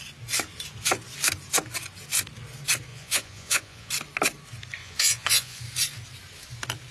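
A large kitchen knife slicing a fibrous root on a wooden chopping board: a steady run of short, sharp cuts, about three a second.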